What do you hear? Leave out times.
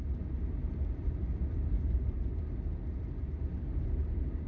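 Steady low rumble of a car driving at highway speed, heard from inside the cabin: engine and tyre road noise.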